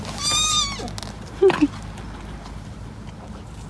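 A horse squeals once during a nose-to-nose greeting with another horse, a thin, high call under a second long, followed about a second later by a shorter, lower and louder sound.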